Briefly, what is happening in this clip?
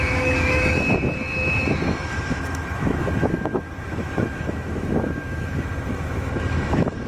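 Amtrak bilevel Superliner passenger cars rolling past on the track: a steady rumble with quick clicks and knocks of wheels over the rail joints.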